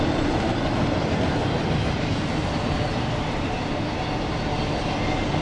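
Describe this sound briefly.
Intermodal freight train's double-stack well cars and trailer flatcars rolling past: a steady, loud rumble of steel wheels on rail.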